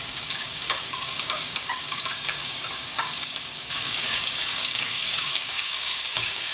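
Frozen mixed vegetables sizzling as they fry in hot coconut oil in a wok, stirred with a wooden spatula that adds light scattered knocks and scrapes. The sizzle grows a little louder about four seconds in.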